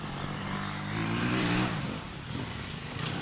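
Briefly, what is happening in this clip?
Dirt bike engine revving up and dropping off several times as the rider works the throttle through the gears.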